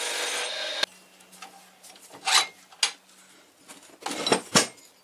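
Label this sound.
wood lathe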